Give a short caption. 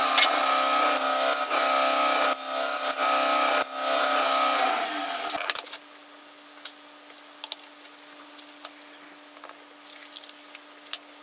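Table saw running while cutting wood on a crosscut sled.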